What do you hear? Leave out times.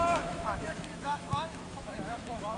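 Distant shouts of players calling to each other across an outdoor soccer field.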